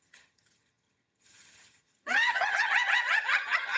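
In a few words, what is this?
laughter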